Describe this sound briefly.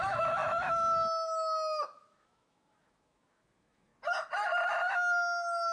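Roosters crowing.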